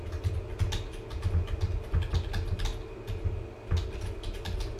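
Typing on a computer keyboard: a run of irregular key clicks and desk taps that stops about four and a half seconds in.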